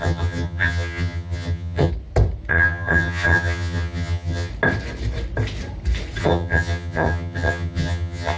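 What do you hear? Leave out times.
Spice paste being ground by hand in a mortar with a pestle (Indonesian cobek and ulekan).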